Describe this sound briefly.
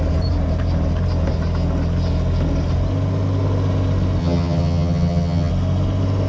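Kubota U17-3 mini excavator's diesel engine running steadily under load as the machine tracks up steel loading ramps, its note shifting several times as the load changes.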